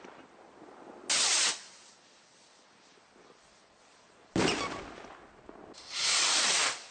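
Fireworks: the fading echo of a bang, a short loud hiss about a second in, then a sharp bang about four seconds in that rumbles away, and a longer loud hiss near the end as a stick rocket launches.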